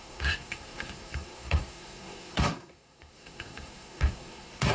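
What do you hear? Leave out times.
Hammer blows on a cold chisel set against the steel screw heads of a cast-aluminium dishwasher motor clamped in a bench vise, sharp metal-on-metal strikes. About seven heavy blows, unevenly spaced, with lighter taps between them, busting the seized screws off at the head.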